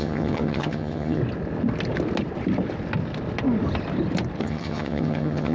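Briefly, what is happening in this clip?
Water slapping and gurgling against the hull of a small drifting center-console boat, with irregular sharp knocks and clatter from deck and gear.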